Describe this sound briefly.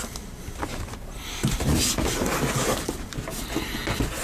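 A cardboard shipping case is opened by hand and the shrink-wrapped card boxes inside are lifted out and stacked: rustling, crinkling cardboard and plastic with many scattered knocks as the boxes are set down.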